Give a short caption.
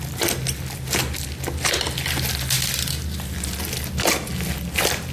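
Hands squeezing and kneading clear slime packed with foam beads and chopped plastic straw pieces: irregular clusters of sharp sticky clicks and pops, with brief quieter pauses between handfuls.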